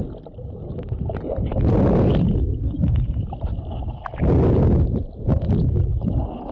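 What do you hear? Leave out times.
Water churning and gurgling around a waterproof GoPro held underwater by a swimmer.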